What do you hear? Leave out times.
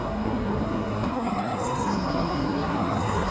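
HST (InterCity 125) diesel power car approaching slowly, its engine running with a steady drone that grows louder as it comes closer.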